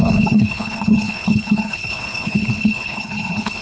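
Short, low grunts from a macaque, about eight in a row, loudest at the start and thinning out towards the end.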